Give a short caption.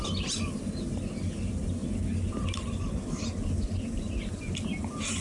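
Birds chirping over a steady low hum.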